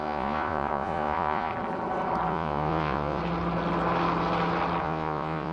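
Aircraft engine running steadily, with a low steady hum coming in about two seconds in and the sound easing off near the end.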